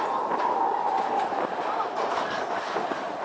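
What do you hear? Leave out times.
Matterhorn Bobsleds roller-coaster car running along its steel track, heard from the seat: a steady rolling rumble with a faint high whine that sags slightly in pitch, and scattered light clacks.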